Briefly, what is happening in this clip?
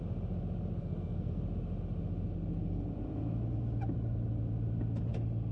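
John Deere 4640 tractor's diesel engine running under load while towing a stuck self-propelled sprayer free by chain, the engine note stepping up and down several times as revs and load change.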